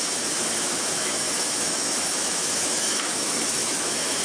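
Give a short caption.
Benchtop belt sander running steadily, a hardwood stretcher held flat against the moving abrasive belt.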